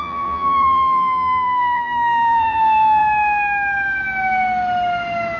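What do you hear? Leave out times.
A fire truck's engine runs with a low rumble as it pulls out.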